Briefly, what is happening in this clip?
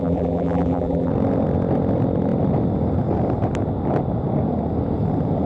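Motorcycle engine running at a steady cruising speed, heard through a rush of wind and road noise on a handlebar-mounted camera.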